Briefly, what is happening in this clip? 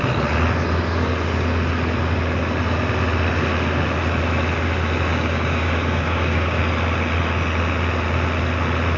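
A vehicle engine running steadily as a constant low rumble, with traffic noise over it.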